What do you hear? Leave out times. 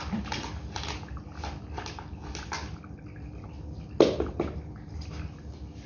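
Small clicks, rustles and taps as wet cat food pouches are handled and squeezed into plastic bowls while cats eat from them.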